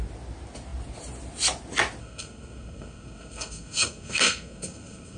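A deck of oracle cards being shuffled by hand: a handful of short, sharp card snaps and taps with pauses between them, the loudest about two-thirds of the way through.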